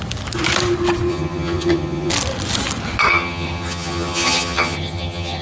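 Small metal baking tins clinking and rattling against one another and the box as a capuchin monkey handles them, with a sharp clink about three seconds in.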